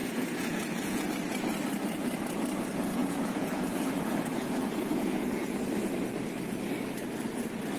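Metre-gauge diesel locomotive passing close by with its engine running, followed by its passenger coaches rolling past. The sound is loud and steady.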